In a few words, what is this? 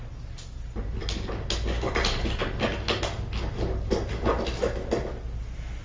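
screws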